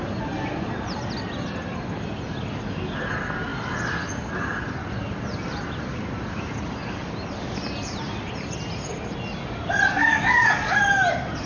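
A rooster crows once near the end, a wavering call about a second and a half long and the loudest sound here. Faint bird chirps come and go in the background.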